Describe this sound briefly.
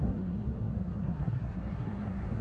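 Steady low rumble of a car's engine and tyres on a wet road, heard inside the cabin.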